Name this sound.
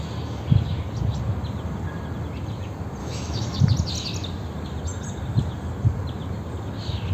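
songbird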